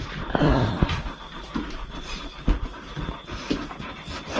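Pit bull panting close by, with a few brief clicks and knocks.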